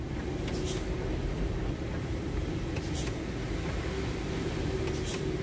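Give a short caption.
Truck running on the road.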